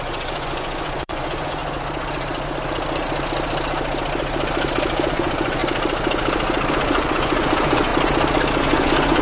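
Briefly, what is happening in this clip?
Diesel locomotive engine running steadily, growing gradually louder, with a low hum under a rough mechanical clatter.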